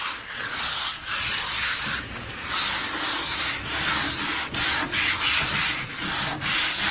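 Sandpaper rubbed by hand back and forth over a wooden cabinet door in quick, repeated scratchy strokes that come faster in the second half. It is the sanding that readies the door for lacquer paint.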